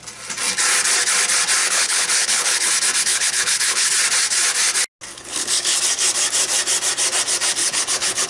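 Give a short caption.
Sandpaper rubbed by hand over cured epoxy-coated mahogany and plywood in rapid back-and-forth strokes, smoothing the rough epoxy coat.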